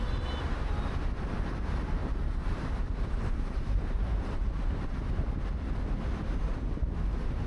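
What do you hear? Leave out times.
A car being driven on city roads: steady road and engine noise with surrounding traffic.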